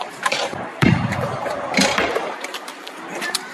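A basketball bouncing on an outdoor court: a few scattered thuds, the loudest a little over half a second in, then two lighter bounces.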